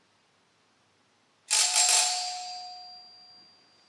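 Church altar bell struck three times in quick succession, ringing out and fading over about two seconds, as is typical at the start of Mass.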